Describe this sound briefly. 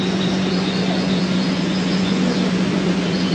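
Steady hiss with a constant low hum, like air-conditioning in an enclosed glasshouse, with small birds chirping in short, high, repeated notes throughout.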